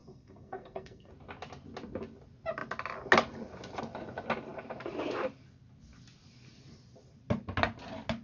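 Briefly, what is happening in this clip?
Sizzix Big Shot Plus die-cutting machine being hand-cranked, its rollers drawing the cutting plates through under pressure. Scattered clicks come first.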